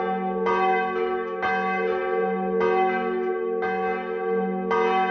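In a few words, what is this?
church bell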